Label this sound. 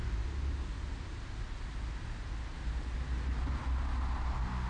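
road traffic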